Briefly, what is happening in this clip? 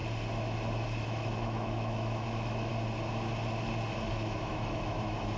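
Steady propeller and motor noise of the aircraft carrying the camera, heard on board.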